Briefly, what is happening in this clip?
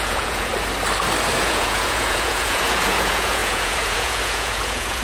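Small waves breaking and washing up onto a sandy beach. The surf rises and falls.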